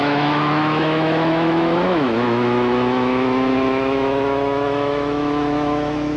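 Race car engine of an open sports car accelerating hard uphill under full throttle. Its pitch climbs steadily, dips with a quick upshift about two seconds in, then climbs again through the next gear. The engine sound drops away suddenly near the end.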